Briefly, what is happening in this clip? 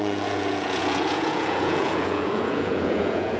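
Beechcraft UC-12F Huron twin-turboprop passing close by on final approach.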